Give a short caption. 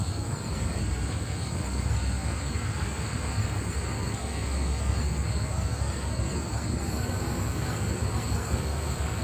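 Steady insect chorus.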